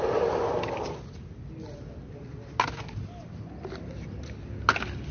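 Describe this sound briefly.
Muddy plastic toys being handled on sandy ground.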